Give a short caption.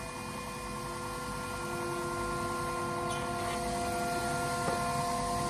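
Steady machine hum with an even, unchanging whine from running workshop machinery at a CNC router, slowly growing louder.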